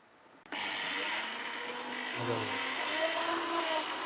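Miyako 1300-watt countertop blender switched on with its empty 2-litre jar: the motor starts suddenly under a second in and then runs steadily at a loud, even pitch.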